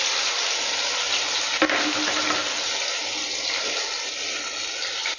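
Marinated chicken sizzling in hot oil in a metal pot, with a spoon knocking against the metal about one and a half seconds in and again near the end.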